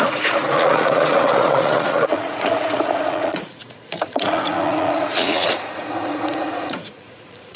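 A pressure-washer jet is sprayed into a bucket of water and car shampoo, churning it into foam over the running washer's steady hum. The spray stops about three and a half seconds in. The hum carries on, with a short loud burst of hiss near six seconds, and the sound drops away shortly before the end.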